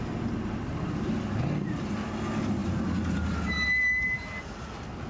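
1998 GMC race truck's engine running and revving as the truck drives up close, with a short high squeal about three and a half seconds in.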